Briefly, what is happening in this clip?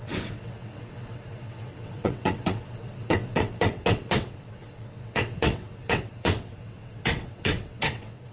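Small hammer tapping a pin into the drilled motor shaft of an electric fan: sharp metal-on-metal taps in quick runs of several blows, with short pauses between runs.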